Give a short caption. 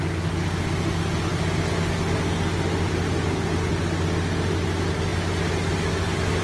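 Cummins NT855G6 inline-six diesel engine of a 275 kW generator set running steadily at constant speed, heard from inside its sound enclosure.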